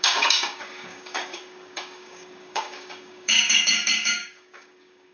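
Quark being tipped and scraped from a plastic tub into a stainless steel mixing bowl: soft rustles and scattered knocks, then, about three and a half seconds in, about six quick taps on the steel bowl that make it ring. A faint steady hum lies underneath.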